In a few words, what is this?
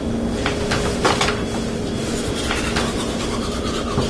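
water tap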